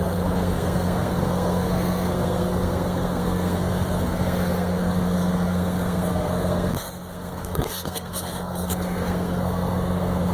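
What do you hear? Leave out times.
Steady low hum of an idling car engine.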